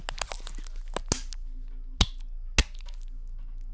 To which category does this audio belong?
Sound effects > Objects / House appliances